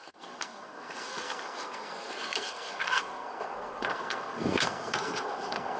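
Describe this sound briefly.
Plastic interior trim covers being slid and clipped back into place under a car's dashboard.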